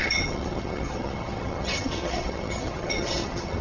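Chopsticks clinking against a porcelain rice bowl: a sharp ringing tap about a third of a second in and a lighter one near the end.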